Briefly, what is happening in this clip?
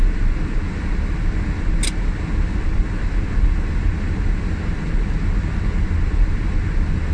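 Steady low rumble of a car driving on a snow-covered road, heard from inside the cabin: engine and tyres on packed snow.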